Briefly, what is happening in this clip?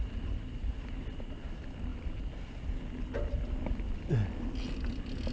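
Santa Cruz Nomad mountain bike riding a dirt trail: wind buffets the camera microphone over the steady rumble of the tyres, with scattered clicks and rattles from the bike.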